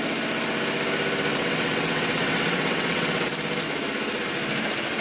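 Crown TSP 72-volt DC electric motor spinning a Honda CR-V transmission on a 12-volt battery, a steady motor hum with gear noise and a slight vibration, which the builder puts down to the adapter plate not yet being perfectly aligned. A brief click comes about three and a half seconds in, after which the tone shifts a little.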